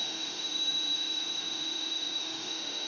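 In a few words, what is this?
angle grinder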